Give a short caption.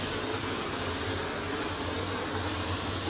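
Helicopter's turbine engine and rotor running steadily on the ground: a loud, even rushing noise with a low hum underneath.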